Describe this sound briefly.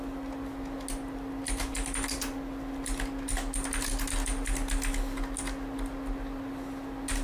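Typing on a computer keyboard: quick runs of keystrokes with short pauses between them, over a steady low hum.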